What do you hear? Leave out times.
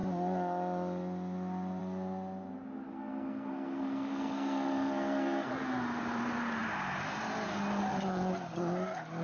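Hill-climb hatchback race cars, an Opel Corsa and Renault Clios, driven flat out one after another: engines revving high and dropping in pitch at each gear change, with tyre squeal in the bends.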